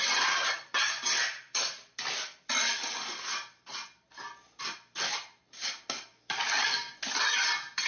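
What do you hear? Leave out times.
Steel trowel scraping and smoothing fresh concrete mix into a patch in a slab floor, in quick repeated gritty strokes.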